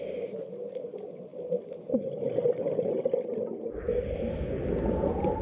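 Underwater sound picked up through a phone's waterproof housing: a steady, muffled rush of water with faint crackling. About four seconds in, a deeper rumble joins it.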